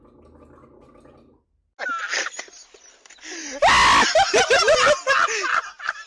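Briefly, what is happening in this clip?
A man laughing uncontrollably: very loud, gasping, wheezing laughter with the pitch swooping up and down, distorted from clipping.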